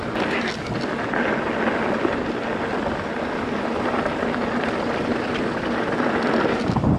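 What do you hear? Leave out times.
Mountain bike rolling fast down a dry dirt and gravel downhill trail: tyres crunching over the loose surface and the bike rattling over bumps, with wind on the microphone.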